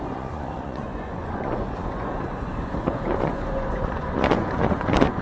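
Wind rushing over the microphone of a camera on a moving bicycle in city traffic, with irregular clattering knocks from about halfway through, loudest near the end.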